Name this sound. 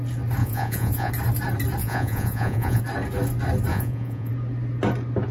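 grinding stone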